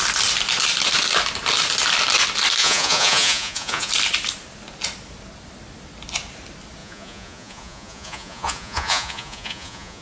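Sticker sheet crinkling and rustling as it is handled and laid down, for about four and a half seconds, then a few faint ticks as a sticker is peeled off the sheet and handled over a paper planner page.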